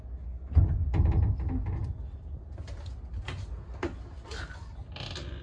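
Metal-framed railway carriage window sash being worked by hand: a heavy knock about half a second in, then irregular clicks and rattles of the sash in its frame, and a short scrape near the end.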